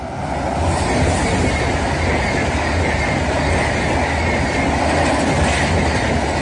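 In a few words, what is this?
train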